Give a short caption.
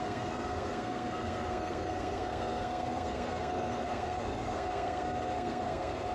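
Kratos KV 815 1500 W hand dryer triggered by its touchless infrared sensor.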